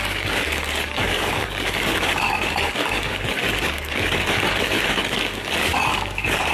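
A plastic bag of frozen broccoli crinkling as it is opened and shaken, with hard frozen florets clattering into a ceramic bowl.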